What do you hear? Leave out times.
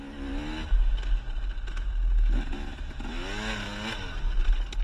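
Dirt bike engine revving up and down again and again as the throttle is opened and closed, the pitch climbing each time.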